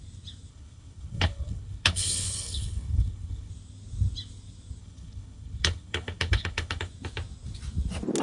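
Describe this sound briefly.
Side-cut can opener being cranked around the rim of an aerosol shellac can, clicking as it cuts through the metal.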